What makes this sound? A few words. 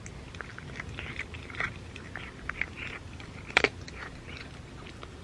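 cat eating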